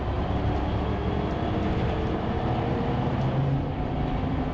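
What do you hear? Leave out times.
Ikarus 260 city bus heard from inside while under way.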